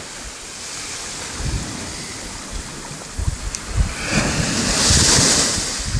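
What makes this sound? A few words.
ocean waves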